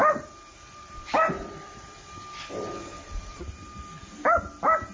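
A small dog barking in short, sharp yips, four in all: one near the start, one about a second later, and two in quick succession near the end. Beneath them runs a steady high hum, from the hovering flying-orb toy's spinning propeller.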